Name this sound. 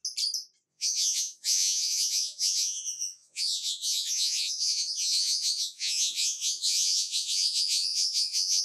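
lovebird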